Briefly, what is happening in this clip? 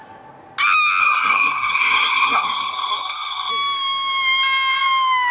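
A woman singing operatically: a short rising phrase.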